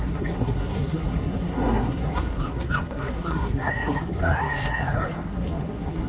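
Young puppies whimpering and squeaking as they crowd in to nurse from their mother. A few short squeaks come about two and a half seconds in, then a couple of longer whines that rise and fall around four to five seconds in, over a low steady hum.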